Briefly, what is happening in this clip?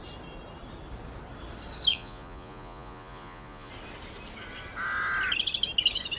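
Woodland birds calling.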